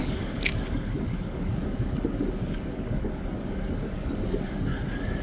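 Steady low rumble of wind buffeting the camera microphone, with two sharp clicks about a second apart at the start.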